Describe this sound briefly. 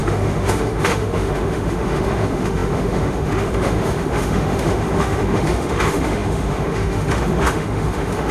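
Lima-built Shay geared steam locomotive working close up while moving slowly, a steady rumble with irregular sharp clicks and clanks of the wheels over the rail joints.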